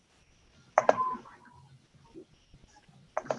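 A few faint computer clicks over quiet room tone: one about a second in and a quick cluster near the end.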